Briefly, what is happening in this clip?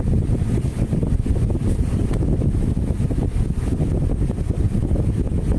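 Steady low rumble of air buffeting the microphone, with a few faint crinkles of a paper leaflet being handled.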